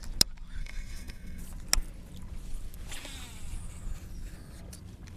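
Wind buffeting the microphone on an open boat: a steady low rumble that rises and falls, with three sharp clicks.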